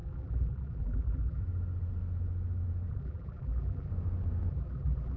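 Engine running with a steady low drone and a faint steady higher tone above it, unchanging throughout.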